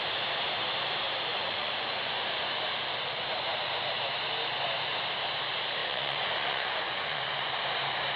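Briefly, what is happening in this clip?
Steady FM radio static from an amateur radio receiver tuned to the AO-91 satellite downlink, squelch open with no clear voice coming through. A faint low hum wavers under the hiss for part of the time.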